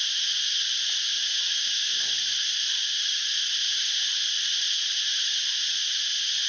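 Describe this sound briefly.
A steady, high-pitched chorus of insects buzzing without a break, with a few faint, brief sliding calls underneath it.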